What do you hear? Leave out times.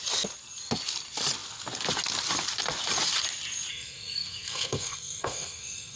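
Scattered irregular clicks, snaps and knocks of movement in forest undergrowth, over a steady high insect drone.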